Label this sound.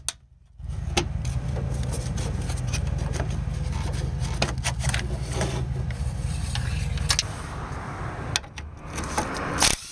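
car engine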